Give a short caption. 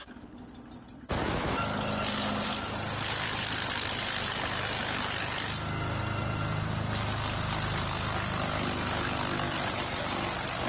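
Vermeer wood chipper running loud and steady while green corn stalks are fed into its hopper and shredded into silage.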